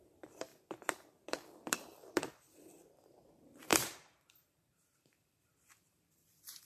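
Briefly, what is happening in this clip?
Hockey stick blade tapping an orange ball back and forth on a homemade shooting pad.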